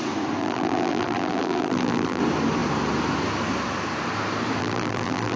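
Steady road traffic noise, an even hiss and rumble.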